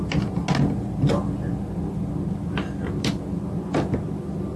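Plastic LEGO bricks clicking and tapping as pieces are handled, set down and pressed together: faint, sharp clicks at an uneven pace, about eight in all.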